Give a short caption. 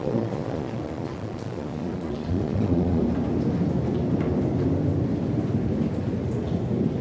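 Thunderstorm.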